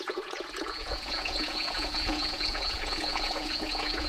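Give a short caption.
Water splashing and trickling, with small clicks throughout.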